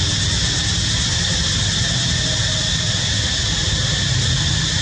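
Steady outdoor forest ambience: a continuous high insect drone over a low, even rumble, with no distinct events.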